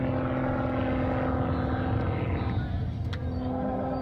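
Propeller airplane engine droning at a steady pitch. Its tone thins out for about a second a little past the middle, then returns. There is a single sharp click about three seconds in.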